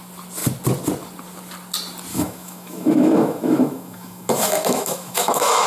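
Small table-side sounds of a person finishing a meal: scattered light clicks and knocks, a soft mouth-and-chewing noise about two and a half seconds in, and rustling of something being handled in the second half, over a steady low electrical hum.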